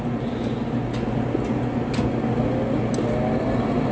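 Furnace combustion blower (draft inducer) motor spinning up, a faint whine rising slowly in pitch toward the end over a steady low hum, with a few light clicks.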